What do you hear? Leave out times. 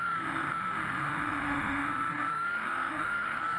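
Single-cylinder 125cc two-stroke TaG kart engine heard close up from on board, running at race pace. Its pitch falls early.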